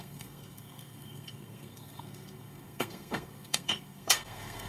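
Fish sauce poured from a bottle into a pot of simmering chicken soup, with a few sharp drips and clinks about three to four and a half seconds in, over a steady low hum.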